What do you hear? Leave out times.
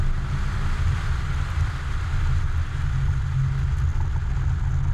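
Car engine revving up and down again and again as the car slides on lake ice, heard from outside the car body over a heavy low rumble.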